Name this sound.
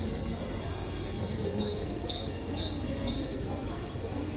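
chirps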